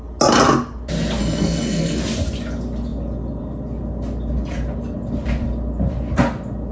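A brief loud clatter about half a second in, then a kitchen tap running steadily as hands are washed under it at the sink, with a light knock near the end.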